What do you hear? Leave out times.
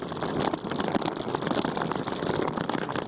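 Off-road vehicle driving over a bumpy dirt trail: a steady engine sound with constant knocks and rattles from the rough ground.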